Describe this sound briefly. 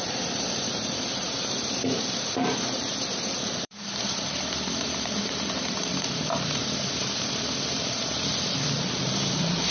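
Red oncom sizzling as it fries in a nonstick wok and is stirred with a wooden spatula, the spoonful of added water cooking off as the oncom starts to dry.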